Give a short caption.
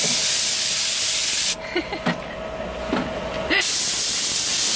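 Compressed-air blow gun hissing in three long blasts with short pauses between them.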